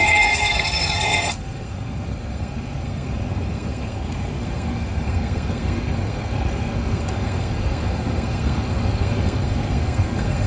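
Boeing 737 cockpit fire warning bell ringing steadily during an engine and APU fire test, stopping suddenly about one and a half seconds in. A steady low rumble continues after it.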